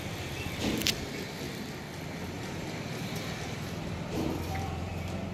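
Outdoor urban background: a steady low traffic hum, swelling briefly near the end, with one sharp click about half a second in.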